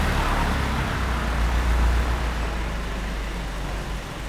Taishan District, New Taipei City - Environmental sounds on the street
Environmental sounds on the street, Traffic Sound, Zoom H6